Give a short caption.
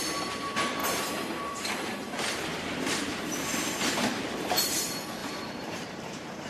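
Railway oil tank wagons rolling slowly through the yard during shunting, their wheels squealing with several high steady tones against the rails.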